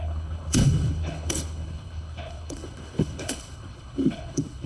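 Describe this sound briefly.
A hook pick and tension wrench working the pins of an Assa 700 high-security lock cylinder: scattered faint metallic clicks and scrapes, with three sharper clicks spread through.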